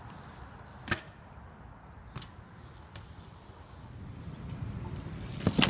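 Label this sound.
BMX bike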